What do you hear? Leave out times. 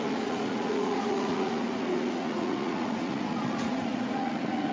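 205 series 5000-subseries EMU's VVVF inverter whine falling in pitch as the train brakes into the station, over a steady electrical hum.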